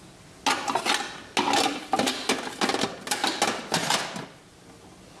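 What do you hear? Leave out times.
Hard plastic parts of a Braun food processor clicking and clattering as the lid and feed-tube pusher are fitted onto the bowl.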